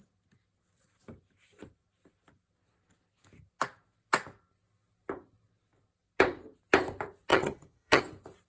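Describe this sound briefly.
A small red ball banged against a windowsill: a few light scattered knocks.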